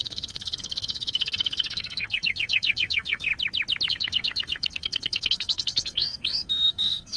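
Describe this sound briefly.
Domestic canary singing.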